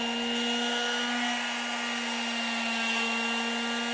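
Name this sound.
palm sander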